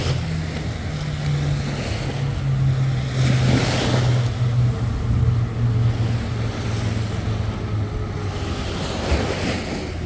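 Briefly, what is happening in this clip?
Sea waves surging and washing in repeatedly, with wind on the microphone.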